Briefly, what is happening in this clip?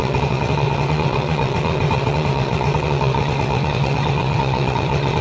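Gilera Runner scooter engine running at idle after its rebuild.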